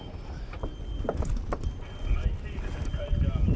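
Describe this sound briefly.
Low steady rumble of a boat motor running at idle.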